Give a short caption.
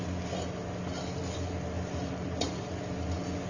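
A spatula stirring and scraping fried rice around a metal kadhai.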